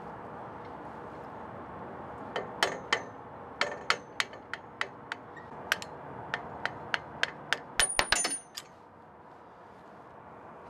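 Hammer striking a steel punch to drive the cross pin out of a Hi-Lift jack's running gear. About twenty sharp metal-on-metal taps start about two and a half seconds in, some with a short ring, and end in a quick flurry of blows just before nine seconds.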